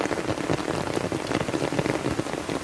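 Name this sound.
rain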